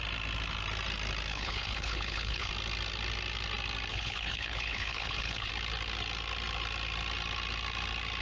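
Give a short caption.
Case 800 tractor's propane engine running steadily under load while pulling a plough.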